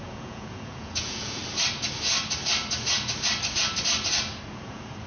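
A quick run of short hisses, about three or four a second, over roughly three seconds from about half a second in. They come from the valve seat machine as its spring compressor adapter presses down valve springs so the keepers can be seated.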